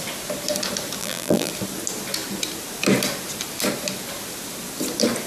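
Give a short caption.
Irregular bunches of light, sharp clicks and taps.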